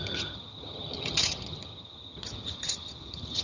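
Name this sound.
coins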